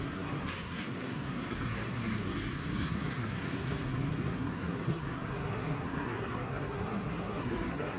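Steady road traffic noise: cars and motor scooters passing along a street.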